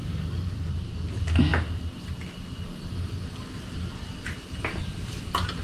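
A few short knocks and clicks from bacon-wrapped enoki bundles being set into a wok of shallow oil, over a steady low rumble.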